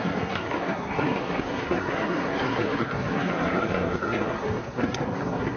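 Wind buffeting the camcorder's microphone: a loud, steady rough noise, with faint voices from the field underneath and a single click near the end.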